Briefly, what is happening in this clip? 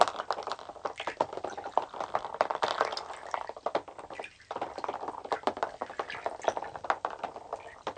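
Water sloshing and lightly splashing as several HEXBUG Aquabot Wahoo robot fish swim around a plastic tub, their small tail propellers churning the surface, with many small ticks and plinks throughout.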